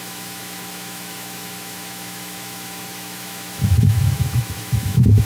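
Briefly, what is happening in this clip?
Steady electrical hum from the microphone and sound system.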